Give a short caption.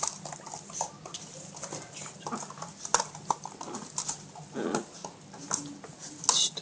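A litter of young chihuahua puppies moving about on an absorbent pad in a plastic tub: faint, scattered scratching and rustling.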